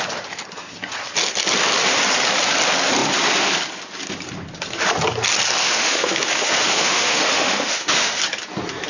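Plastic trash bags and snack wrappers rustling and crinkling close up as garbage is dug through by hand, with a couple of brief lulls.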